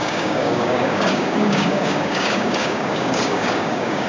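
Low murmur of voices over steady room noise in a hall, with a few soft rustles.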